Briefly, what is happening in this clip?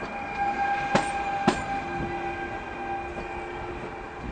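PKP Intercity ED160 (Stadler FLIRT) electric multiple unit pulling in along the platform, its steady electric whine growing louder, with two pairs of sharp clicks as its wheels cross rail joints.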